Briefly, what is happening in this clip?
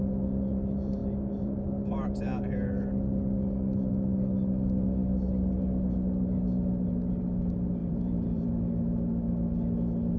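Steady engine drone of a car cruising, heard from inside the cabin and holding nearly one pitch.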